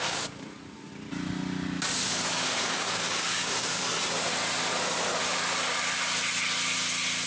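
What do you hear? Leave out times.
Pressure washer spraying in a steady hiss over the hum of its pump.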